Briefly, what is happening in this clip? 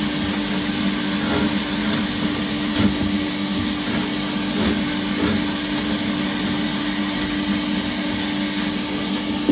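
Vacuum running steadily with its hose down in a soot-clogged oil boiler flue, sucking out loosened soot.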